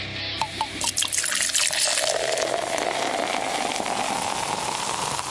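Beer poured into a glass: a few splashy drips, then a steady frothy pour whose pitch rises as the glass fills, stopping abruptly at the end.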